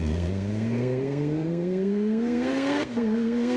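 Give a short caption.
Rally car engine revving hard, its pitch swinging quickly up and down with throttle blips and gear changes.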